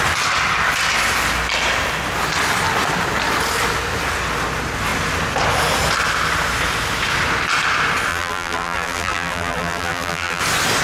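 Ice hockey play: skates scraping and carving the ice over a steady low hum, with scattered sharp clacks of sticks and puck, the loudest about five and a half seconds in.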